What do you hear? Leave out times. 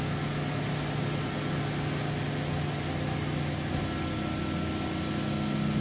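Mazak Variaxis 730-5X five-axis machining centre running under power: a steady machine hum with pitched whines that change several times as the axes move the tilting rotary table and spindle head.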